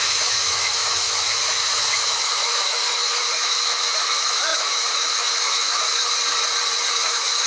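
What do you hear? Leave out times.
Sawmill band saw running and cutting through a log, a steady high-pitched whine and hiss of the blade in the wood.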